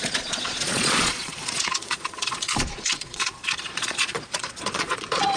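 Car keys jangling and clicking as the ignition key is put in and turned to the on position, with a brief beep near the end.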